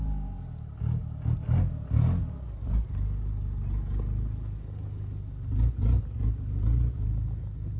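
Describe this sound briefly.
Off-road 4x4 vehicle's engine revving up and falling back again and again, with scattered knocks and clatter.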